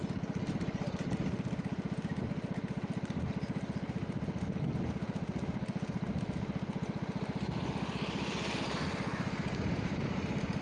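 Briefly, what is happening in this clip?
Motorcycle engines running steadily at road speed.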